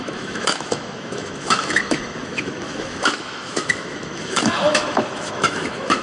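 Badminton rally: rackets striking the shuttlecock in sharp cracks about once a second, one player's shot answering the other's, over the steady hum of an indoor arena. Brief squeaks of court shoes come between the hits.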